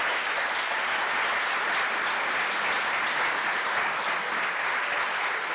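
Audience applauding: many hands clapping, coming in quickly and holding steady.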